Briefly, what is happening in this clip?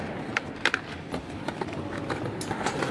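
Skateboard wheels rolling over concrete and stone paving, broken by many sharp clacks from tail pops, landings and the board striking ledges.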